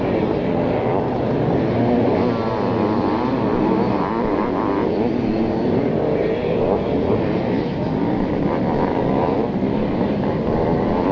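Several two-stroke 500cc motocross bikes racing, their engines overlapping and rising and falling in pitch as the riders rev and back off.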